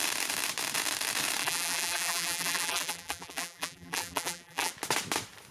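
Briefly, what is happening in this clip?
Funke Teufelsfontäne silver-cracker fountain firework burning.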